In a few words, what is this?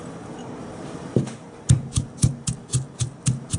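mortar and pestle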